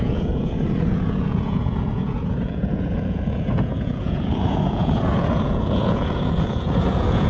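Handheld gas blowtorch on a screw-on canister running with a steady rushing flame. It is heating black HDPE plastic patches to weld them onto a cracked polyethylene canoe hull.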